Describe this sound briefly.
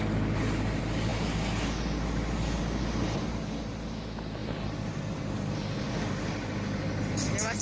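Engine and road noise heard from inside a moving minibus.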